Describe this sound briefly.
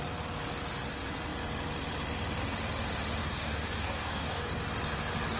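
Aston Martin V12 Vantage S's naturally aspirated 6.0-litre V12 idling steadily, with a deep, even exhaust note.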